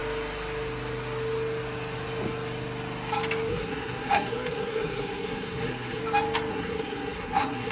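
Drain-cleaning machine running with a steady hum as its black hose is fed off a reel into a blocked drain, with several sharp clacks from about two and a half seconds in.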